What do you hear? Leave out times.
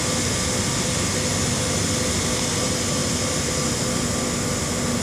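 Steady machine hum with several held tones running under the work.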